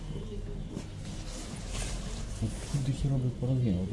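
Low steady hum of shop background, then a person's voice talking indistinctly from a little under three seconds in.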